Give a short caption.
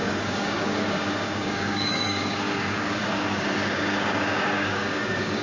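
CNC engraving router's axis drive motors jogging the gantry along the X axis, a steady mechanical hum with faint high tones that come and go.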